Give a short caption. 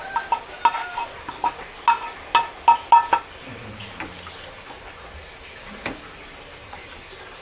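A spatula scrapes and knocks fried spice paste out of a wok into a pot of broth.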